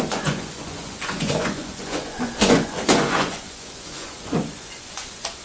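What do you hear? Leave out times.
A sheet of crystal rhinestone mesh being handled on a work surface: irregular rustling and light clattering.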